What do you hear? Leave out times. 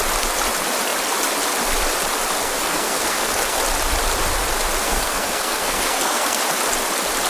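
Shallow creek running and rippling over a rocky bed, a steady rush of water, with intermittent low rumbles.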